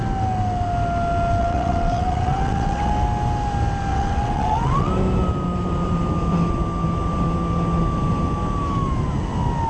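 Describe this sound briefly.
Electric motor and propeller of an Apprentice S 15e RC trainer plane in flight, a whine whose pitch falls and rises several times as the motor speeds up and slows down. It sits over heavy wind rush on the microphone of the camera strapped under the fuselage.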